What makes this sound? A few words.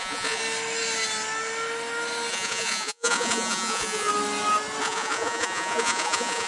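electric planer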